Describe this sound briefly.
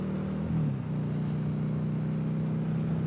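Harley-Davidson motorcycle engine running under way at a steady pace.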